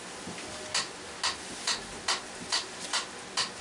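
A metronome ticking steadily, a little over two ticks a second, with the clear ticks starting about a second in.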